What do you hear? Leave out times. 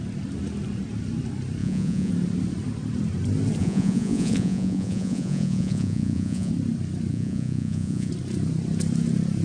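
A low engine rumble, like a motorcycle running nearby.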